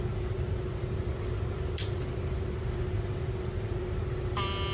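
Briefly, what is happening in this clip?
Homemade transformer voltage converter running under a lamp load: a steady electrical hum.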